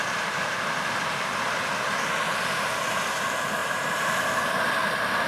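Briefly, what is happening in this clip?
A combine harvester and a tractor running side by side while harvesting and unloading corn: a steady mix of engine and threshing-machinery noise that grows gradually louder as they approach.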